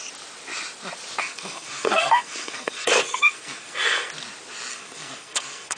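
Two-month-old baby's faint breathy noises and small vocal sounds, with a short rising squeak about two seconds in and a sharp puff of breath about a second later.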